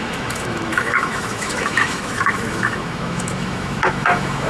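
Diner ambience: scattered short clinks of dishes and cutlery over steady room noise, with two sharp, louder clinks close together about four seconds in. A faint low hum comes in around the middle.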